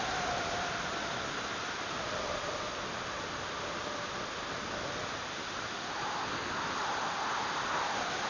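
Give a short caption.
Steady loud rush of airflow and engine noise picked up by a camera mounted on a jet's wing in flight.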